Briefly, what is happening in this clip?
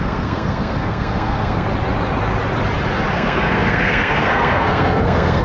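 Light street traffic.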